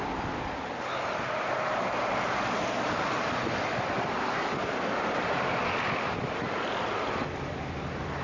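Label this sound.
ambient noise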